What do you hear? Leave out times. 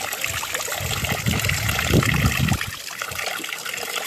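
Thin stream of water trickling steadily from a stone fountain's spout into its stone basin.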